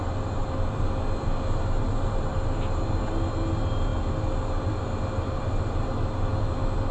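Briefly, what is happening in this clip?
Cockpit noise of a Cessna Citation 501 business jet with its twin turbofan engines idling on the ground: a steady low rumble with a steady hum above it.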